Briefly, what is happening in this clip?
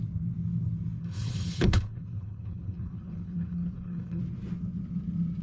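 Steady low rumble inside a camper van.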